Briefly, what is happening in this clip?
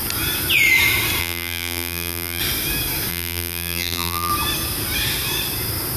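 Birds calling outdoors.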